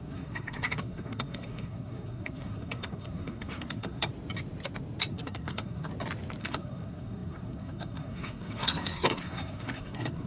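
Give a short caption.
Steel parts and hand tools clinking and knocking irregularly, with scattered sharp clicks, as a web guide actuator's carriage and guide rods are set into their mounting and bolted down with a T-handle hex key.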